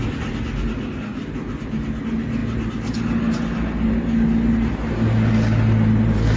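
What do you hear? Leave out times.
Red crayon scribbling on paper, colouring in a small flower, over a low steady hum.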